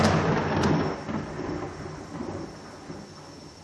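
A close thunderclap: a sharp crack, a second crack just under a second later, then rumbling that fades over the next couple of seconds, with rain falling throughout.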